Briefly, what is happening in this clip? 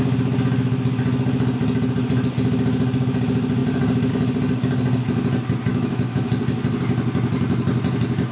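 Honda Supra motorcycle's single-cylinder four-stroke engine running at idle through a DOS jigsaw racing silencer.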